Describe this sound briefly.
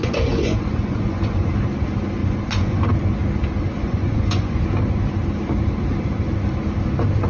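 Steady low kitchen hum with a few sharp clinks and knocks.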